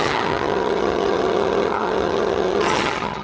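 Pneumatic air chisel cutting through the steel lid of an oil drum: a loud, steady rapid-fire hammering buzz. There is a sharp burst about three seconds in, and the cutting dies down shortly before the end as the lid comes free.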